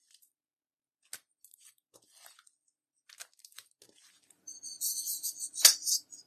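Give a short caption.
Clear slime with mixed-in eyeshadow being squished and stretched by hand: scattered sticky clicks and small pops.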